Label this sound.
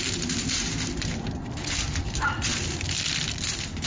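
aluminium foil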